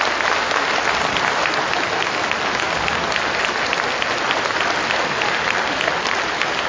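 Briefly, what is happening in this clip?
Audience applauding steadily: a dense, even sound of many hands clapping, with sharper single claps standing out.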